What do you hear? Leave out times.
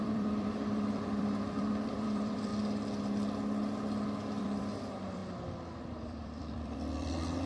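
CAT D6R XL crawler bulldozer's diesel engine running under load as the blade pushes soil, with a steady pulsing note.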